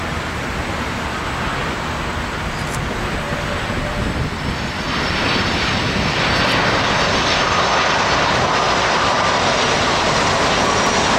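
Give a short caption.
Airbus A330-200's twin Rolls-Royce Trent 772 turbofans on final approach at low power.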